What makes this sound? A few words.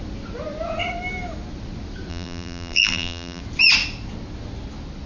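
cat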